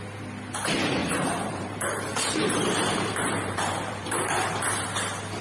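Table tennis ball struck back and forth in a rally: sharp clicks of the celluloid ball off rubber paddles and the table top, coming about every half second to a second, each echoing briefly in the hall.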